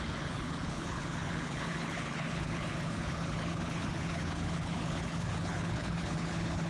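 A motor vehicle engine idling with a steady low hum that stops near the end, over a steady hiss from the rain-soaked street.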